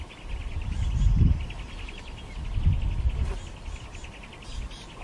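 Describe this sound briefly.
An insect chirring in rapid, evenly spaced pulses.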